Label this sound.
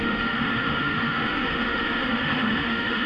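motorcycle engine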